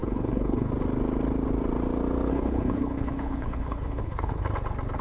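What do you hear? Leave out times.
Suzuki DR650's single-cylinder four-stroke engine running as the motorcycle is ridden.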